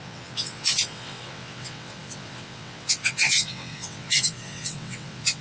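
Sharp metal clicks and clinks from a silverware spring-hinge bracelet being bent and shaped by hand. Single clicks come at the start and about a second in, then a quick cluster around the middle and a few more near the end.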